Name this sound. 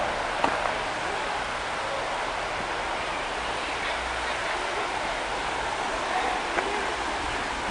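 river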